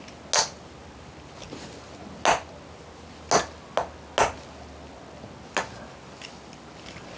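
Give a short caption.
A child drumming.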